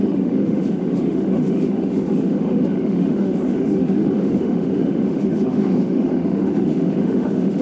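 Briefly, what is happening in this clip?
Steady cabin drone of an Airbus A320-family jet taxiing, its engines at low taxi power with a faint steady whine. Indistinct voices in the cabin sit under the drone.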